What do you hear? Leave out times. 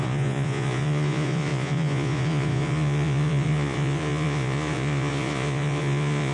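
A motor vehicle's engine and tyres drone steadily while driving through a road tunnel.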